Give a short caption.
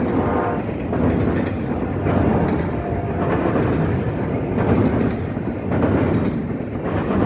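Norfolk Southern diesel locomotive horn blowing a series of blasts for the road crossing.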